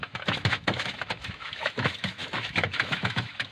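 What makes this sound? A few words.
cast net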